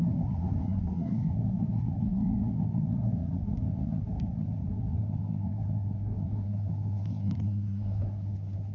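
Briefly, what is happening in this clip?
Chevrolet Silverado pickup's engine running through an 8-inch exhaust tip.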